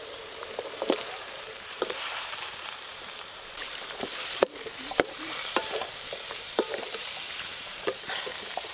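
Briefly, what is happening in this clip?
Red spice paste frying in oil in a steel wok: a steady sizzle with scattered sharp pops and crackles.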